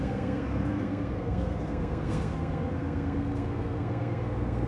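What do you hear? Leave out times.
Mercedes-Benz Citaro bus's OM906LA six-cylinder diesel engine running under way, heard inside the passenger saloon near the rear, its note rising and falling.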